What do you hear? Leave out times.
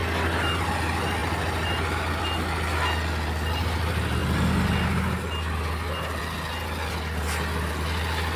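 Heavy diesel earthmoving machinery running steadily.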